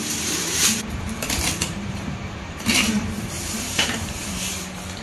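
Crinkling and tearing of metallic foil gift wrap as a present is unwrapped, with several sharp crackles, then hands handling a taped cardboard box.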